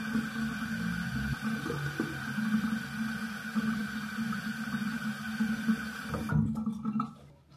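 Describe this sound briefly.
Bathroom sink tap running steadily.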